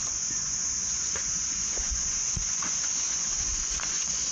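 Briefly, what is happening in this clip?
Steady high-pitched chorus of forest insects.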